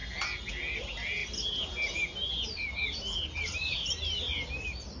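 Caged songbirds chirping: a quick run of short whistled notes from several birds that stops near the end, over a low steady rumble.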